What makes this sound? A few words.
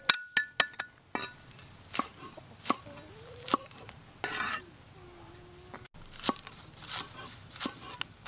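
cleaver chopping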